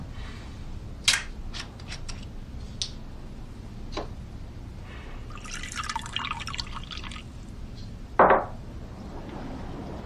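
Water poured from a glass bottle into a drinking glass for about two seconds, faint, with light glass clinks before it and a short thump as the bottle is set down on the counter.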